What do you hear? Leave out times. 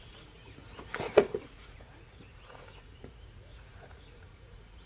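Insects chirring steadily in a high-pitched drone.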